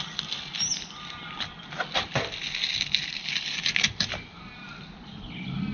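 Filleting knife cutting into a large samson fish along its back, with scattered crisp clicks and scraping as the blade works through skin and flesh.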